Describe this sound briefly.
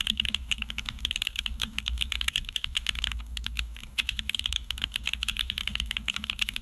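Steady fast typing on a Newone Twilight TKL gasket-mount custom mechanical keyboard fitted with TTC Holy Panda tactile switches: a dense run of keystroke clacks.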